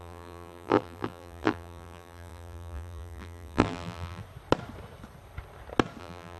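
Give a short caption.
Aerial firework shells by Wakamatsu Enka bursting.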